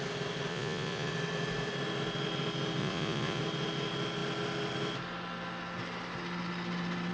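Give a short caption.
iRobot Roomba i4 robot vacuum running as it drives back to its dock.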